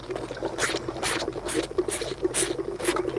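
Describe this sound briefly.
Cattle feeding.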